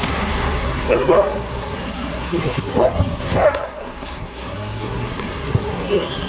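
An animal's short calls, several bending up and down in pitch in quick runs about half a second in and again around two and a half seconds in, over a steady low rumble.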